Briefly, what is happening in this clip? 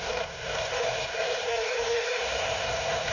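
Home-built CNC router engraving plywood: the spindle and bit whine steadily at one pitch over the hiss of the cut.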